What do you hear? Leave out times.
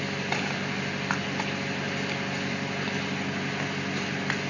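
Steady mechanical hum of the cruise boat's running machinery, unchanging, with a few faint clicks.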